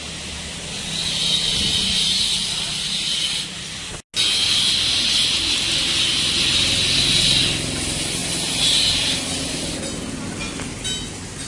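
Stick (arc) welding on a steel tube railing: the arc burns with a steady high hiss in three runs, two of a few seconds each and a short one near the end, with a brief cut-out of all sound a little past four seconds.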